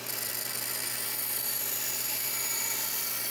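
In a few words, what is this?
power tool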